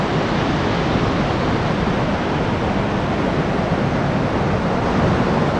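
Waterfall water rushing, a steady, quite loud hiss that does not change.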